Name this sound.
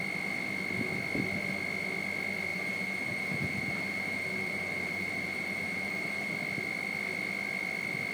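alarm buzzer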